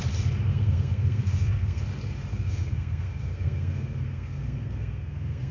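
A steady low rumble, with newspaper rustling for a moment at the start as the paper pieces are picked up.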